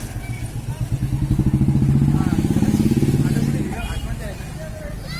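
A motorcycle engine passing close by, growing louder to a peak about one and a half to two and a half seconds in and then fading away, amid street voices.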